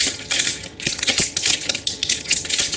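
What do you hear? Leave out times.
Crinkling of a Magic: The Gathering booster pack's foil wrapper as it is handled and torn open, in several rustling bursts.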